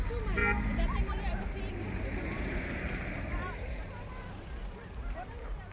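Vehicles moving slowly past with engines running, and a short horn beep about half a second in, over people's voices.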